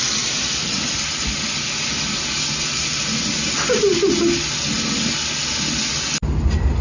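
Bathroom tap running into the sink, a steady hiss, with a short sliding tone over it about three and a half seconds in. Near the end the hiss cuts off abruptly and gives way to a low rumble.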